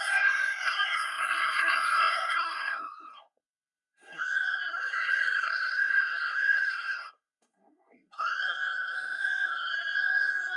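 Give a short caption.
A toddler and an adult screaming together in play: long, held, high-pitched screams, about four in a row with short breaks.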